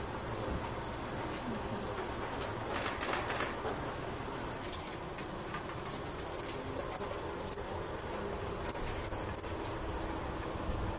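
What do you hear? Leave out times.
Crickets chirping in a steady, pulsing chorus.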